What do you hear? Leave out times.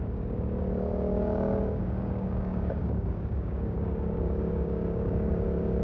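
Yamaha MT-07's 689 cc parallel-twin engine under way, its note climbing with the throttle and falling on gear changes and throttle roll-offs several times.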